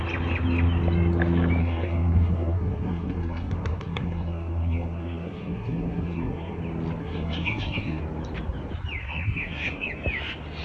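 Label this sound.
birds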